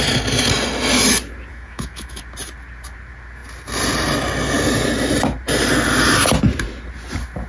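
Pencil tip drawn along a scored seam in painted foam board, a faint scraping rub that re-deepens the slab lines of a mock concrete floor. Two strokes, one at the start lasting about a second and a half and another from about three and a half seconds in, with a couple of sharp clicks near the end of the second.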